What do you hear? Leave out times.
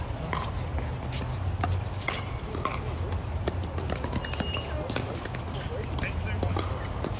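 Pickleball paddles striking a hard plastic ball.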